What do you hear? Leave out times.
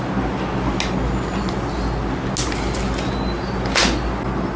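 Fingers picking at a sticker on a small cardboard box and peeling it off: scattered light clicks and taps.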